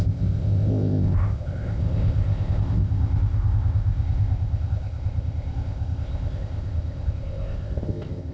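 Pickup truck engine starting about a third of half a second in, revving up briefly, then settling into an idle with a steady, evenly pulsing low rumble.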